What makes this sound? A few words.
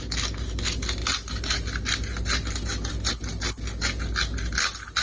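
pepper mill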